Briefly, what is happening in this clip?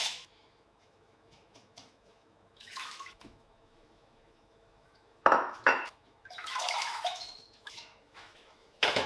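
A run of kitchen prep sounds: parchment paper crinkling as it is pressed into a cast-iron grill pan.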